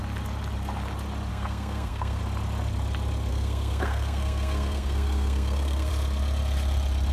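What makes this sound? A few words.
van engine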